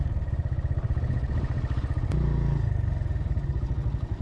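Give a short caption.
Motorcycle engine running at road speed with wind noise on the microphone.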